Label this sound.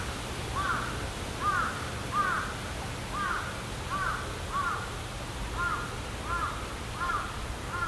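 bird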